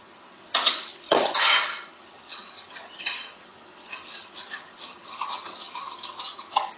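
Cutlery clinking and scraping against a dish as food is served at the table: scattered sharp knocks and taps, loudest about a second in, with fainter rattles and rustles between them.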